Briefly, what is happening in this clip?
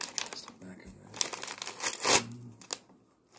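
Plastic cookie packaging being crinkled and handled in irregular bursts.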